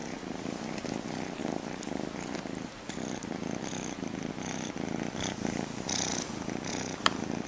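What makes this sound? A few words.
cat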